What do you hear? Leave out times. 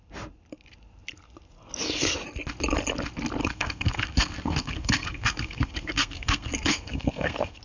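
Close-miked wet chewing of braised kimchi, pork belly and rice: dense sticky, squishy mouth clicks with occasional crunches.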